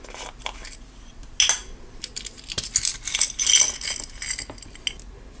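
A small round bead container is opened with one sharp click, then glass beads and metal bead caps clink and rattle as they are tipped out of it, about two and a half to three and a half seconds in.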